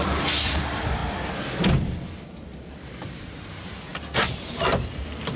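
Knocks, taps and rubbing from a hand handling the truck cab's interior trim: the camera-mirror display housing and the overhead sun visor. There are a few sharp knocks, about two seconds in and twice more near the end, over a steady low rumble.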